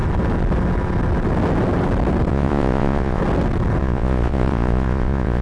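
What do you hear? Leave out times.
Loud, steady rush of wind with the hum of an FPV plane's electric motor and propeller, picked up by the onboard microphone. The motor's hum changes pitch a couple of times as the throttle changes.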